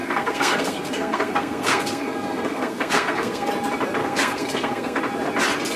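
Traditional stone grain mill running, grain feeding onto the turning millstones: a steady grinding rumble with a sharp wooden knock about every second and a quarter.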